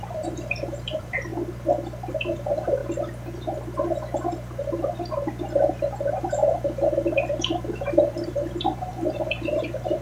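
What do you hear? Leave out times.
Aquarium water bubbling and gurgling continuously, with small scattered ticks and a steady low hum underneath.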